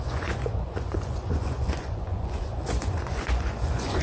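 A backpack being opened and rummaged through by someone kneeling on dry leaf litter: fabric rustling, with scattered small knocks and clicks of straps, buckles and contents. The sharpest click comes about three and a half seconds in, over a steady low rumble.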